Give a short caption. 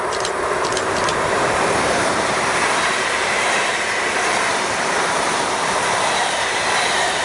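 A train running past.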